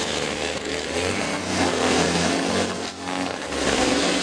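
A motor engine running, its pitch shifting up and down, with a brief dip a little after two and a half seconds in.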